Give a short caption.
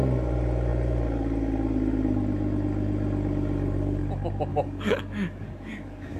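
Toyota GR Supra engine started close to its exhaust tailpipes.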